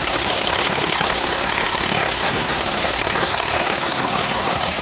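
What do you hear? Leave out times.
Class 37 diesel-electric locomotive's English Electric V12 diesel engine working under load while hauling a train.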